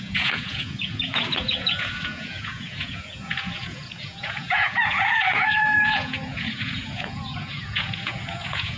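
Rooster crowing once, a single long call a little past halfway through, with a few sharp clicks before it.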